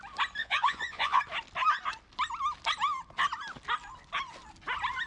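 Dog whimpering and yipping: a quick run of short, high, bending calls.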